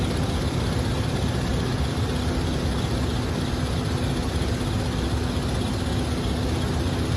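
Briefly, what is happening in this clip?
Helicopter engine and rotor noise heard from inside the cabin by an open door: a loud, steady drone with a constant hum over a heavy low rumble.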